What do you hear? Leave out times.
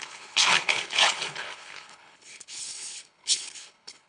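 Knife blade slicing through the packing tape on a cardboard box, with the cardboard scraping and rubbing.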